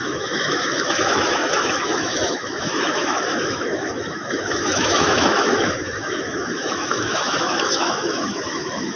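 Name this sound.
flowing water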